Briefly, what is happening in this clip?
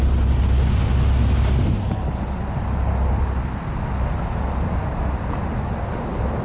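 City traffic noise heard from a moving bicycle, with wind rumbling on the camera's microphone.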